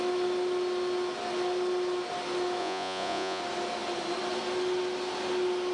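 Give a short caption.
CNC wood router with an automatic-tool-change spindle running, a steady whir like a vacuum cleaner.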